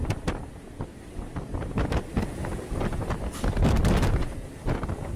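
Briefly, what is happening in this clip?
Storm wind buffeting the microphone in loud, uneven gusts with crackling knocks, over the rush of a rough sea.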